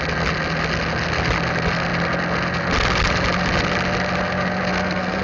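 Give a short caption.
Motorbike engine running on the move, its pitch stepping up and down as the speed changes, over steady wind and road noise.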